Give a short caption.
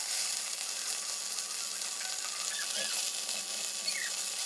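A pat of butter sizzling as it melts in a hot frying pan, pushed about with a spatula.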